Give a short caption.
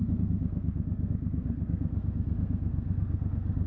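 Triumph Scrambler 1200 XC's 1200 cc parallel-twin engine running under way, raw sound from the rider's seat.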